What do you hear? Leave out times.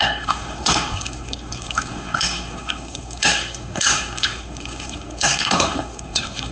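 Raw mutton being stirred and mixed with garlic paste in a ceramic bowl: a metal spoon knocking and clinking against the bowl in scattered sharp clicks.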